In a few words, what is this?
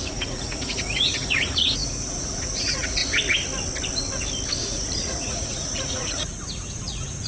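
birds and insects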